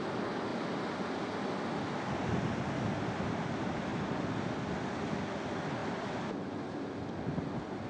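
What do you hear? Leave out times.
Floodwater rushing steadily through a breach in a river levee and pouring into a flooded field, with gusty wind noise on the microphone.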